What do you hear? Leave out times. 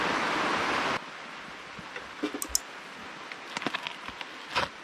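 A small wood fire under a metal griddle crackling.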